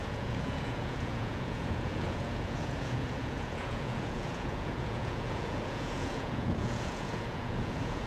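Steady low rumble of the Silver Spade, a Bucyrus-Erie 1950-B stripping shovel, at work, with wind on the microphone. A sudden loud knock comes near the end.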